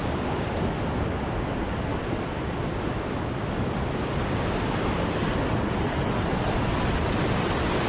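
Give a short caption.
Ocean surf surging and washing over a rock ledge, with wind buffeting the microphone.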